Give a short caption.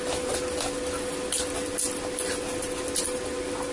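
Close-miked eating sounds.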